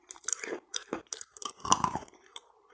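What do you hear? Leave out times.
Close-miked chewing and biting of pressed clay 'halva' coated in kaolin cream: soft, wet crunching and mouth sounds, irregular and continuous.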